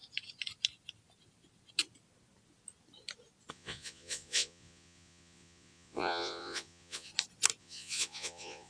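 Scattered light metallic clicks and clinks of small tools and parts being handled, with a short noisy burst about six seconds in.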